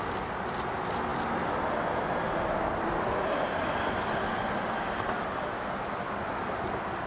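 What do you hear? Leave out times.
Street traffic: motor vehicle engines running and passing.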